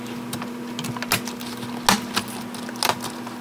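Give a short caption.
Irregular clicks and clacks of laptop keys under the hands as a newly installed replacement keyboard on an HP EliteBook 8770W is pressed down to seat it. There are about seven clicks at uneven spacing.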